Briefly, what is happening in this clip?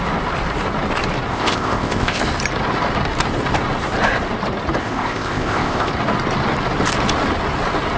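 Rain falling on a car's roof and windscreen, heard from inside the car: a steady hiss with scattered sharp drop hits over a faint low rumble.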